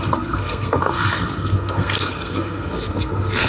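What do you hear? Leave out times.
A hand squeezing and kneading wet grated chayote with bhaji-bonda flour and spices in a steel bowl.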